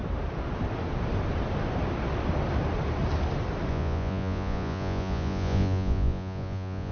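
Muddy floodwater rushing and surging, a steady churning wash of noise that swells briefly about five and a half seconds in.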